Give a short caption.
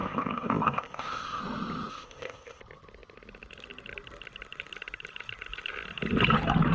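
A freediver breathing through a snorkel.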